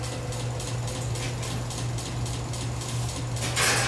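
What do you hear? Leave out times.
A few separate metallic clinks and rattles from a wire dog crate's door being handled and opened, over a steady low hum.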